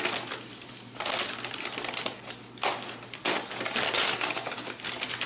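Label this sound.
paper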